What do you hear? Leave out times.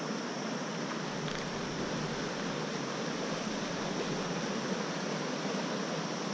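Steady rush of a fast-flowing, rocky mountain river.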